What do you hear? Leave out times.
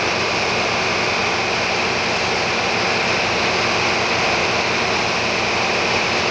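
A motor boat's engine running steadily while under way: a low, even hum beneath a loud, constant rushing noise.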